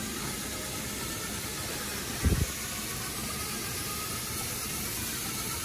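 Cordless drill spinning a scrub brush against pool waterline tiles: a steady whirring hiss, with one low thump about two seconds in, cutting off near the end.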